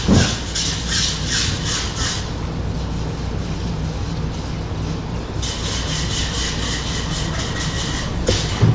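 Long knife sawing back and forth through a yellowfin tuna loin, making quick rasping strokes about two or three a second, over a steady low hum. After a pause of a few seconds the rasping starts again, with a thin high squeal in it.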